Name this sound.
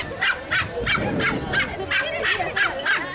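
dog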